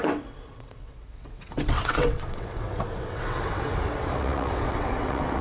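Two sharp clicks, then a window opened about one and a half seconds in, letting in a steady hiss of outdoor street traffic and a cold breeze.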